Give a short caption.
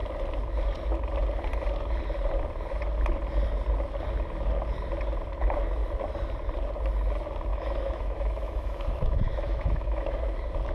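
Mountain bike climbing a steep concrete track: steady low rumble of wind on the microphone and the knobby tyre rolling on the concrete.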